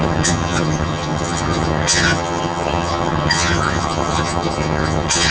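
Dishes and utensils clinking against a ceramic bowl: four short, sharp knocks spread a second or two apart, over a steady low hum.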